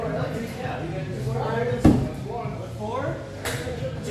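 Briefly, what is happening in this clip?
Two sharp wooden thuds of throwing axes striking wooden target boards.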